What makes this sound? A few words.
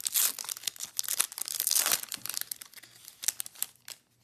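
card pack wrapper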